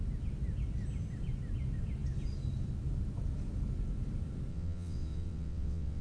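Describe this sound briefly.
Songbirds calling outdoors.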